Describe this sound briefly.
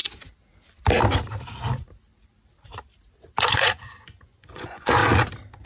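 Hard moulded plastic parts of a large Lego piece being handled, pulled apart and set down on a table.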